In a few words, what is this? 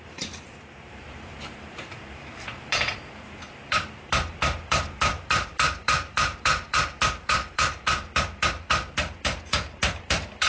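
hammer on anvil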